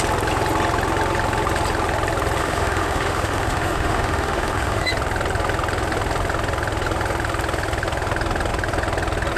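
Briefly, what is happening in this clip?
Vintage tractor engines running steadily under load while pulling trailed ploughs through the soil.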